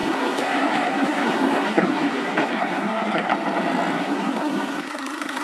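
A tractor engine running steadily, dropping slightly in level about four and a half seconds in and cutting off abruptly near the end.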